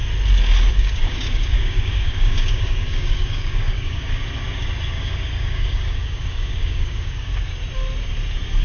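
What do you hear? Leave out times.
Heavy wrecker's diesel engine and drivetrain heard from inside the cab while the truck drives, a steady low rumble.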